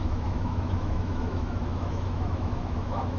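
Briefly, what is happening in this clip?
Steady low rumble of outdoor background noise.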